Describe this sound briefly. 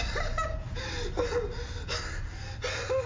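A man gasping and breathing hard in fear, with short rapid breaths and rising-and-falling vocal moans over a low steady hum.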